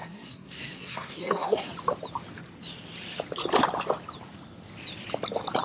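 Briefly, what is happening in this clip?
Paddle strokes in shallow, duckweed-covered marsh water, with water trickling and dripping off the blade between strokes.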